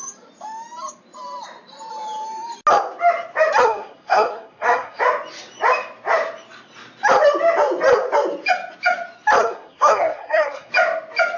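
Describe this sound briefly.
Shelter dogs barking and whining.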